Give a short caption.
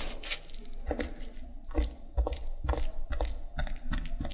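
Kitchen knife cutting a raw chicken wing off its bone: soft, wet slicing and tearing of skin and meat, with light clicks.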